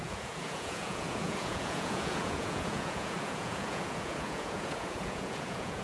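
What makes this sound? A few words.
ocean surf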